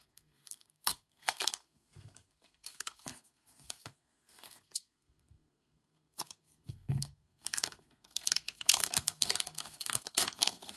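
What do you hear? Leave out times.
Foil wrapper of an Upper Deck Space Jam trading card pack crinkling and tearing open, among scattered clicks and taps of cards being handled.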